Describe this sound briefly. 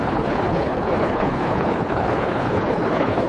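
Ohlsson & Rice Compact III two-stroke gasoline engine of a radio-controlled airplane running steadily in flight and driving its propeller, under heavy wind rush on a wingtip-mounted camera's microphone.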